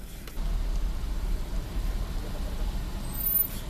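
Car-cabin rumble from the engine and rolling tyres, setting in about half a second in and holding steady as the car pulls forward in a drive-thru lane.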